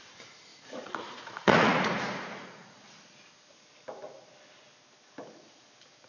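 A single loud bang about one and a half seconds in that rings out over a second or so, followed by a few faint knocks and rustles.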